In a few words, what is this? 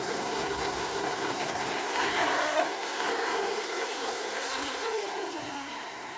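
chainsaw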